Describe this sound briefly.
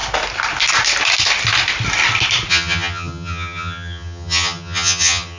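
Paper and plastic hardware packaging rustling and small metal bolts clinking as they are handled.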